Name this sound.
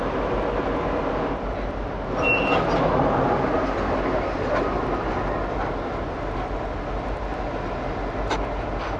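truck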